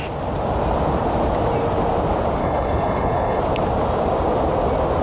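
Forest ambience: a steady outdoor noise with a few faint, thin bird chirps high above it, and a single sharp click just at the start.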